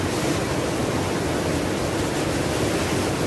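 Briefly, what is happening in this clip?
Small waterfall cascading between boulders into a rocky pool: a steady, loud rush of falling and churning water.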